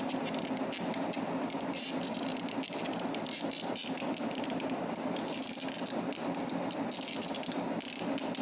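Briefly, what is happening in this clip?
Steady hum of a ship's deck machinery.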